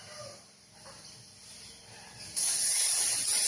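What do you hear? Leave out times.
Farm animals calling.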